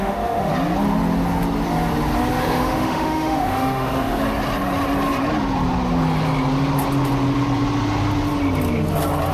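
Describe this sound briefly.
Drift car's inline-six engine on the throttle, its pitch rising and falling again and again as the revs swing through the slides, over the hiss and squeal of tires sliding on the asphalt.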